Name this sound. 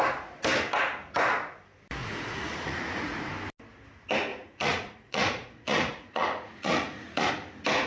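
hammer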